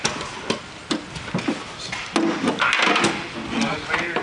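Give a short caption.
Irregular clicks and knocks of hand tools, a ratchet wrench being worked by hand, with indistinct voices in the background.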